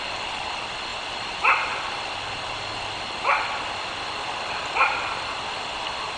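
Three short, faint animal calls, about one and a half to two seconds apart.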